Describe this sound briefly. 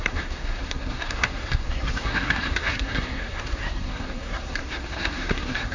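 Scattered light clicks, taps and rattles as a wire-mesh crab trap is handled and shaken over a bucket to empty the catch.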